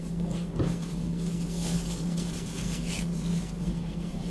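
A person chewing a soft tortilla-wrapped snack with the mouth closed: quiet wet mouth sounds with a small click about a second in, over a steady low hum.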